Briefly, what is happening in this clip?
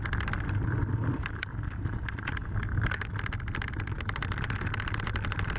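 Mountain bike rolling down a rocky gravel track: a steady rumble and clatter of tyres on loose stones with the bike and its mount rattling, and wind on the microphone.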